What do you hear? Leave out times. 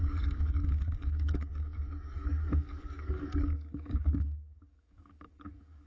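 Mountain bike riding fast down a dirt singletrack: steady wind and trail rumble on the bike-mounted camera's microphone.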